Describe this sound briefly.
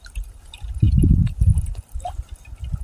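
Gusty wind buffeting the microphone in uneven low rumbles, with small water sounds of lapping and dripping.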